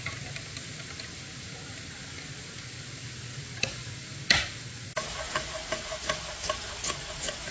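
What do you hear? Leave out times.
Chopping with a knife on a board.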